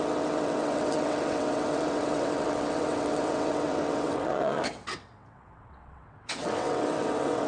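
Karcher K4 pressure washer running at full flow with the trigger gun open and no lance fitted: a steady motor and pump hum with water jetting into a bucket. The sound cuts out suddenly for about a second and a half past the middle, then starts again.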